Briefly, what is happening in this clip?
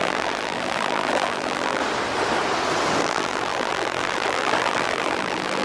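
Ocean surf washing onto a beach.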